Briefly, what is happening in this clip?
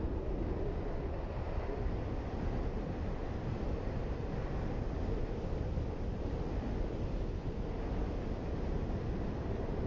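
Heavy wind rush on the microphone of a motorcycle riding at speed, with the engine running underneath.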